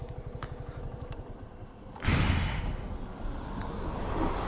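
A motorcycle engine pulsing evenly at low revs. About halfway through, a sudden loud rush of noise covers it and stays.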